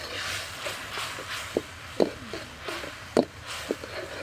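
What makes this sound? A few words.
chopping and frying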